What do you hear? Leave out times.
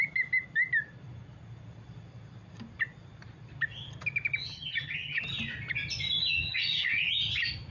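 Pelanduk semak (Horsfield's babbler) singing in bursts of loud, rapid chattering phrases, several ending in quick descending trills.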